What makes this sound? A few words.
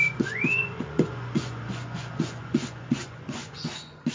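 tapping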